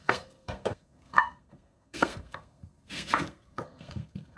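Kitchen knife slicing through apple pieces on a wooden cutting board: a crisp cut and a knock of the blade on the board, repeated at irregular intervals roughly a second apart.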